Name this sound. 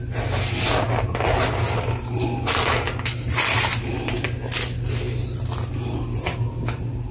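aluminium foil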